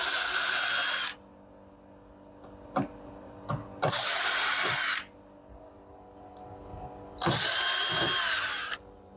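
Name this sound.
power drill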